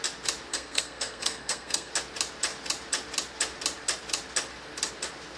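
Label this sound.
cutting machine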